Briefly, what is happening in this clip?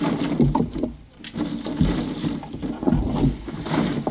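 Plastic balls in a ball pit clattering and rustling as a puppy climbs and digs through them, in bursts with short pauses, with a few louder knocks against the plastic pool.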